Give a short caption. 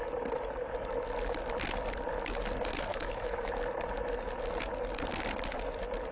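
Mountain bike ridden over a dirt trail, heard from a handlebar-mounted camera: tyres rolling on dirt, with the bike rattling and clicking over bumps and roots, and a steady hum underneath.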